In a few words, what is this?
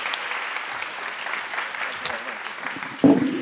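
applause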